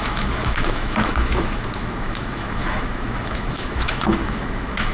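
Light clicks and soft rustling of hands handling a trading card in clear plastic card holders, with scattered sharp clicks of plastic on plastic.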